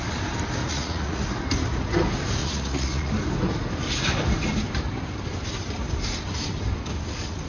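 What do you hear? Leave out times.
Aikido practice on the mat: scattered short swishes and soft thuds of feet and practice uniforms moving, over a steady low rumble.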